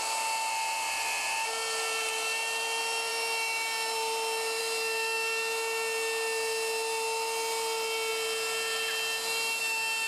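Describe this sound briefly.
Compact router used as a laminate trimmer, running at full speed with a steady high whine while it trims the overhanging plastic laminate flush with the plywood panel.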